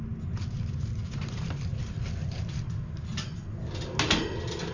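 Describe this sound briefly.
Metal return-air filter grille being handled and latched, with repeated clicks and rattles and keys jangling.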